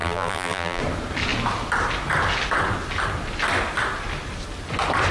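Table tennis balls clicking on tables and bats: scattered light, sharp ticks at irregular intervals.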